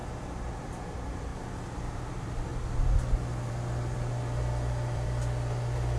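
Steady low machinery hum in a yacht's engine room, with a few low thumps about halfway through, after which the hum is louder.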